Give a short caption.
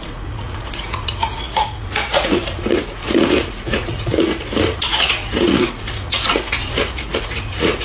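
Hard clear ice cubes crunched and chewed close to the microphone in many irregular, crackly bites, with cubes clinking against each other as they are picked from a heap in a freezer drawer. A steady low hum runs underneath.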